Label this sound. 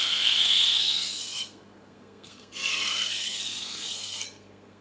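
knife sharpening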